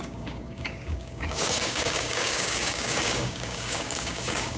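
Chewing a mouthful of baguette sandwich, with the sandwich's wrapper crinkling for a couple of seconds about one and a half seconds in.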